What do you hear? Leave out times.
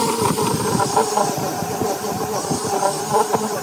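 Electric angle grinder fitted with a sanding disc, sanding a wooden panel.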